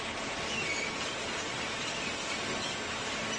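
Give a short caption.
A cardboard baler and its slatted chain feed conveyor running, a steady loud mechanical noise as loose cardboard rides up into the machine, with a few faint short squeaks.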